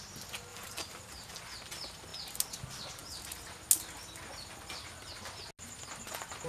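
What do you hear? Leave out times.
Twig fire crackling in a clay cook stove, with a few sharp pops.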